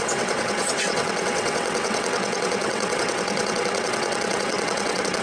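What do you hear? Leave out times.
Small low-temperature-difference Stirling engine running, its piston and linkage making a rapid, steady ticking with each turn of the flywheel after it is started by hand.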